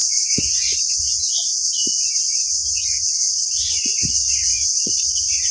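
Steady high-pitched chorus of insects, crickets or cicadas, shrilling without a break, with a few faint soft knocks scattered through it.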